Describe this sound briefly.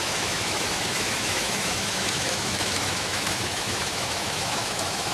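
Lionel O scale model trains running on three-rail track: a steady rushing rumble of wheels and motors with no distinct events.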